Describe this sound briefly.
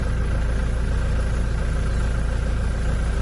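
Car engine idling with the air conditioning switched on, heard from inside the cabin: a steady low drone with an even rush of air from the vents.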